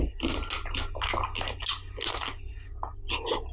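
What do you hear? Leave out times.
Close-miked biting and chewing of ice cream bars with hard chocolate coatings: many sharp cracks and crunches of the shell as it breaks, in bursts with short pauses between bites, and moist chewing between them.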